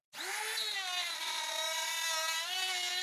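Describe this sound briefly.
A hand-held router running along the edge of a wooden pizza peel in three long stretches, a high whine whose pitch sags and recovers as the bit cuts into the wood, with scattered clicks and knocks between the runs.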